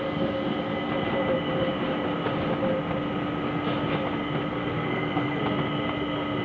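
ÖBB Talent electric multiple unit running past, its electric drive giving a steady whine of several held tones over the rumble of the wheels on the rails.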